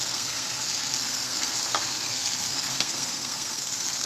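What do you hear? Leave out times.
Pan of chana pulao (rice and chickpeas) sizzling steadily on the hob as its cooking water bubbles off, with a couple of light clicks late on.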